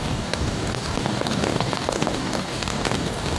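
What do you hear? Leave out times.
Steady rain falling in woodland, with many separate drops landing in sharp, irregular ticks over an even hiss.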